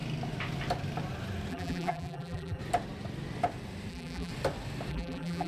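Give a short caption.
Meat cleaver chopping boneless chicken on a thick wooden chopping block.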